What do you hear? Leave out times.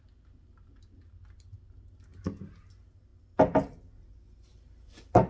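Dull wooden knocks as a large stretched canvas on its wooden frame is tilted and set back down on the table.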